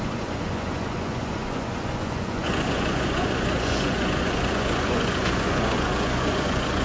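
Steady rumble of vehicle engines idling, which gets louder and brighter about two and a half seconds in, with a few faint clicks.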